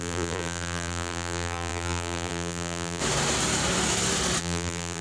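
Street noise: a motor vehicle engine running with a steady low hum, and a single sharp knock about half a second in.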